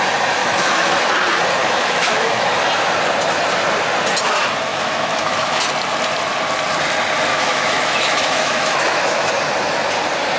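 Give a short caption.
Large aluminium stockpot of soup at a full rolling boil: steady, loud bubbling and churning.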